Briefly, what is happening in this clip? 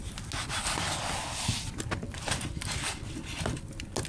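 Soft rustling and sliding as flatbread dough is lifted and turned on a floured iron saj griddle, with scattered sharp clicks.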